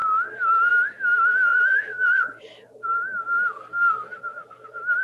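Someone whistling a long, wavering tone that slides up and down. It stops briefly about two seconds in, then goes on with a quicker, fluttering warble near the end.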